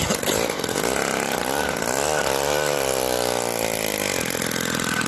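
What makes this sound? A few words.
motorized bicycle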